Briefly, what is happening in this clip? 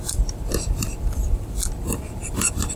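A pen stylus tapping and scratching on a tablet screen while handwriting.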